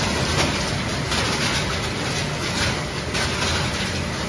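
Refrigerator shredding and sorting line machinery running: a steady mechanical din with irregular clattering, as a motor-driven rotary discharge valve drops shredded plastic and foam fragments onto a conveyor belt.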